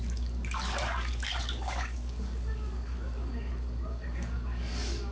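Bath water sloshing in a tub in a few short swishes about half a second in, and once more faintly near the end, over a low steady hum.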